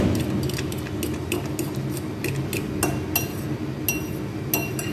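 Fork beating eggs and chopped vegetables in a glass bowl: an uneven run of quick clinks of metal tapping against glass, with the wet slosh of the mixture.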